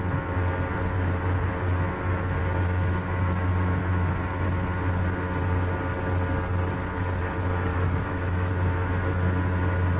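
Kingfisher Fastwater jet boat's engine running steadily under way, heard on board as an even, deep drone that holds level throughout.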